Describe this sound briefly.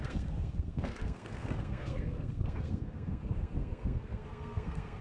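Wind buffeting the action-camera microphone while riding a mountain bike, with tyre noise as the bike rolls off a gravel trail onto pavement.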